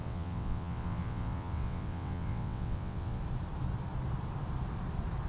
Paved bike trail, Ouabache State Park, Bluffton, IN, USA - Insects and cars
Insects and cars along the paved bike trail, Ouabache State Park, Bluffton, IN
13 April